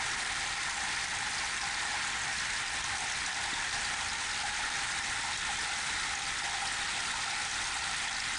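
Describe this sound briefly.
Tiered indoor rain fountain running: many thin streams of water falling from shelf to shelf into its basin, a steady, soft sound like gentle rain.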